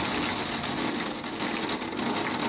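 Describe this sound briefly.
Heavy thunderstorm rain pouring down in strong, gusting wind, a steady dense rush of noise.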